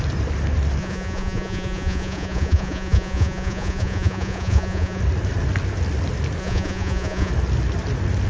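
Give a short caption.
Steady light patter of water on a puddle and wet ground, with a few faint ticks over a low rumble.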